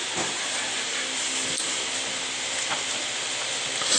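Steady room hiss with a faint low hum, broken by one sharp click a little under two seconds in.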